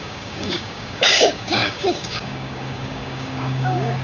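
A person's short, sharp cough about a second in, with small faint vocal sounds around it. A low steady hum comes in just after halfway and keeps on.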